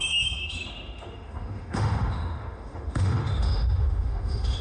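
A volleyball being struck by hands in a passing and setting drill, three sharp hits echoing in the gym hall. Short high squeaks of sneakers on the wooden court come between the hits.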